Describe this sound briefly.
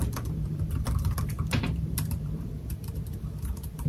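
Typing on a computer keyboard.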